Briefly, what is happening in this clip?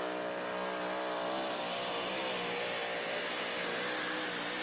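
Pulling trucks at full throttle under load. First a diesel Dodge Ram pickup pulls the sled, its engine note climbing in pitch.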